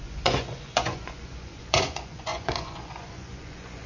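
Metal ladle clinking against the rim and side of a steel stockpot of boiling soup while foam is skimmed off: about six sharp clinks, the loudest near half a second and two seconds in.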